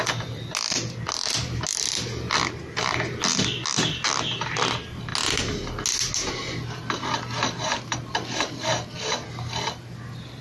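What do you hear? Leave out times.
Hand-tightened keyless drill chuck clicking and rattling as it is closed around a rod.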